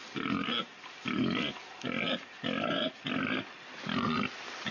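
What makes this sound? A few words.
pig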